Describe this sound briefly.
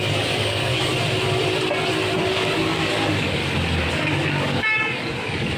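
Busy roadside ambience of traffic with car horns, over the scrape and tap of a metal scoop on a flat steel tawa griddle of frying chicken.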